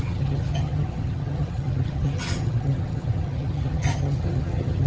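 Kitchen knife slicing sausage on a wooden chopping board, a few sharp taps of the blade on the board, over a steady low background rumble.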